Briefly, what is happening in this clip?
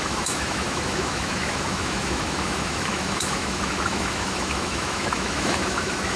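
Steady rushing of a swollen river, with a few sharp clicks and brief rustles of hydrangea foliage as spent flower heads are picked off.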